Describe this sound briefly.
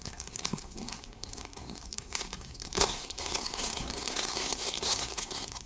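Thin clear plastic bag crinkling and crackling as a power adapter is unwrapped from it by hand.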